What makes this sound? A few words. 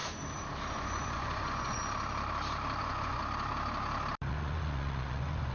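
fire engine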